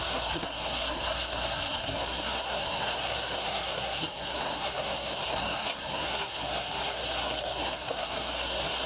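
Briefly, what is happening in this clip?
Homemade hydraulic log splitter's power unit running steadily with a constant high whine and low hum, its note shifting several times as the ram loads and unloads, with a few sharp cracks and knocks as a birch log is forced through a six-way star wedge and splits.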